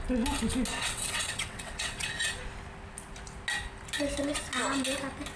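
Metal spoons clinking and scraping irregularly against a bowl of bakso (meatball soup) as it is eaten, with a few short murmurs of voice.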